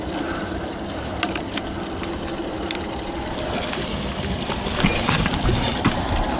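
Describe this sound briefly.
Ice axe picks striking ice and snow in irregular, sharp strokes while lead climbing, with metal climbing hardware jangling between the strikes.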